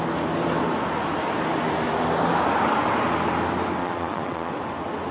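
Road traffic with a motor vehicle's engine running close by as a steady low hum. It swells about two and a half seconds in and eases off toward the end.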